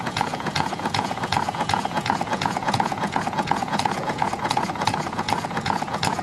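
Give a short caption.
Homemade single-cylinder spark-ignition petrol engine, its piston in a car brake wheel cylinder driving a flywheel through a sewing-machine connecting rod, running fast with a steady rapid mechanical rattle.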